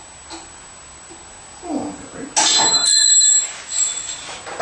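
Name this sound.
metal clatter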